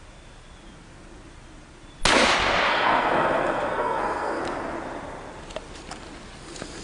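A single shot from a Ruger Super Blackhawk .44 Magnum revolver with a 10.5-inch barrel about two seconds in: a sharp crack followed by a long echo that dies away over about three seconds.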